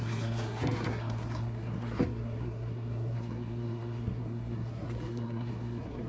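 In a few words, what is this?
outboard motor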